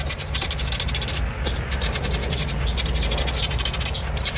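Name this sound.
marker pen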